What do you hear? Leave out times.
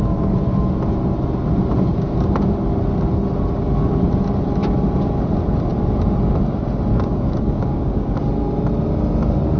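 Car engine running at low speed with the tyres rolling and rumbling over a rough dirt track, heard from inside the cabin, with a few sharp clicks along the way.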